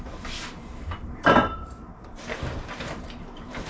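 Groceries being unpacked on a kitchen counter: a paper grocery bag rustling and items being handled, with one sharper knock about one and a half seconds in.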